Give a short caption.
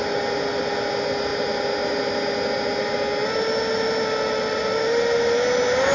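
Twin electric ducted fans of a Freewing F-22 RC jet, heard from a camera on board: a steady whine over rushing air.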